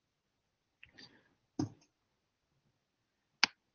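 Mostly quiet pause with a brief spoken 'so' about two seconds in, then a single sharp click near the end.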